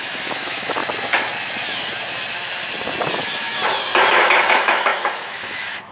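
Cordless drill driving a roofing screw through the steel ridge cap into the metal roof panel. It runs steadily for about six seconds, gets louder for about a second near the end as the screw bites and seats, then stops, followed by a few sharp clicks.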